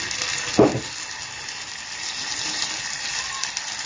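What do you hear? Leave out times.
Melted-butter sauce sizzling in a small stainless saucepan on a gas burner, a steady crackling hiss.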